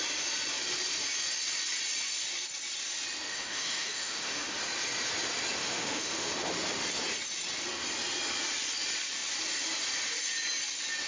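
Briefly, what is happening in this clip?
Freight train's covered hopper cars rolling past close by: a steady wheel-on-rail rushing noise, strongest in the high pitches, with faint high steady tones over it.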